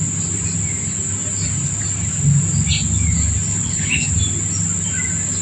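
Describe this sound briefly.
Outdoor insect drone, a steady high-pitched hum.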